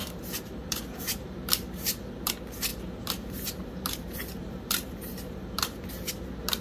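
Pokémon trading cards being flipped through one at a time in the hand, each card moved to the back of the stack with a short click. The clicks come irregularly, about three a second.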